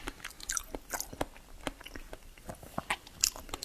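Close-miked chewing of a mouthful of raw salmon sushi: a quick, irregular series of short mouth clicks and smacks, several a second.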